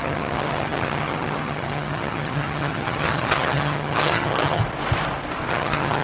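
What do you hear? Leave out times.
Windstorm noise.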